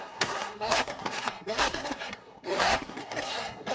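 Lamborghini Aventador S V12 on a straight-piped Capristo exhaust, revved in quick repeated throttle blips. Each blip is a sharp rising rev broken by loud exhaust cracks and pops as the exhaust shoots flames.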